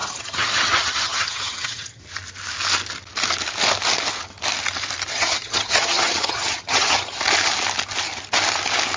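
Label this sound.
paper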